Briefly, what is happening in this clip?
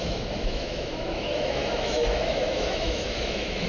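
Ice hockey play near the net.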